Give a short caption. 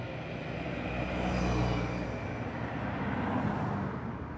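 Road traffic passing.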